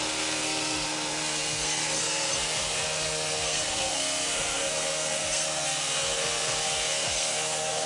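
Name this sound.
hedge trimmer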